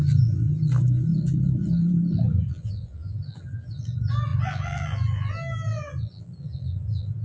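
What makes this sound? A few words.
rooster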